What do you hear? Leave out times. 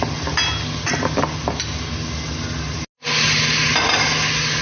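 Water boiling hard around corn cobs in a pot, a steady bubbling hiss.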